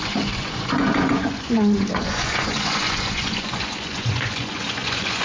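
Flour-coated chitol fish steaks sizzling steadily in hot oil in a grill pan as the fried pieces are lifted out, with a few short clicks of the spatula.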